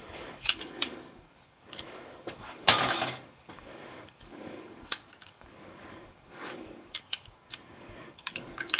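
Small clicks and metallic taps from a utility knife being opened and its blade changed, with one louder scrape about two and a half seconds in.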